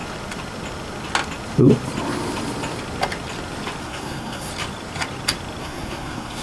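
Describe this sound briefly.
Sparse, faint clicks and ticks of a small hand tool against the plastic and metal parts of a Betamax tape mechanism as the old loading-ring belt is worked off its pulley.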